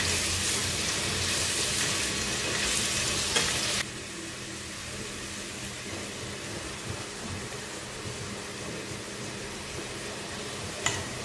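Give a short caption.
A spatula stirring and scraping melting butter in a stainless steel frying pan.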